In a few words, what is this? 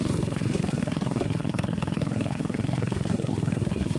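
motorcycle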